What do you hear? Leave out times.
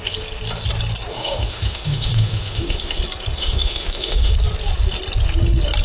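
Pork belly sizzling and crackling on a grill pan, a steady hiss full of tiny pops.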